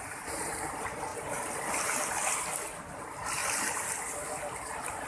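Turbulent floodwater rushing and churning in a river below a dam's open spillway gates, a steady noisy rush that swells and eases in loudness.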